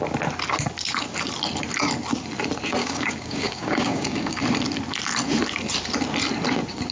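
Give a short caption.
Close-miked biting and chewing of a crusty pollock roe baguette topped with rice.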